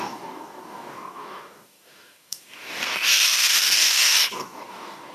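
A vaper draws slowly through a rebuildable dripping atomizer on a box mod, a faint airy hiss with a steady whistle-like tone, then blows the vapour out in a loud, breathy exhale about three seconds in. A small click comes just before the exhale.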